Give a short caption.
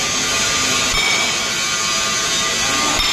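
Hammer blows on a steel crane wheel assembly.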